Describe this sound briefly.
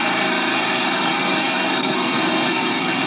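Small engine-driven machinery running steadily.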